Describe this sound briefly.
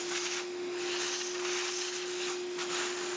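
Vacuum cleaner switched on and spinning up to a steady whine, sucking acrylic chips off a CNC router bed through its hose, with irregular surges of rattling hiss as chips go up the nozzle.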